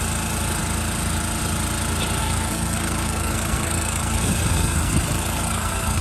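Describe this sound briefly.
Steady low motor drone under the hiss of a wok stir-frying flat rice noodles over a charcoal stove, with a few faint voices.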